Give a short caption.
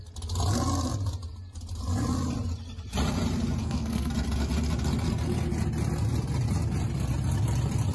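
Loud hot-rod engines running.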